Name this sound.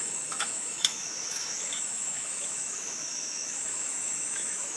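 insect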